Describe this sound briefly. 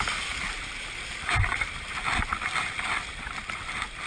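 Whitewater rushing and splashing around a canoe running a Class III rapid.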